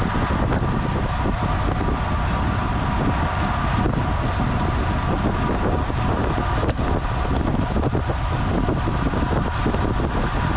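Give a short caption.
Steady rush of wind over the microphone and road noise from a racing bicycle riding at speed, with a faint steady whine above it.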